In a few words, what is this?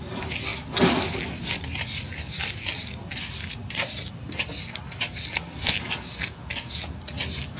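hands rubbing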